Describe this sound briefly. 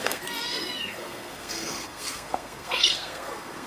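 Kitten meowing in short, high-pitched cries, about three of them, while play-fighting with a French bulldog.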